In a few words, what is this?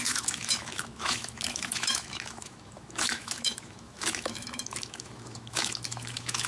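slime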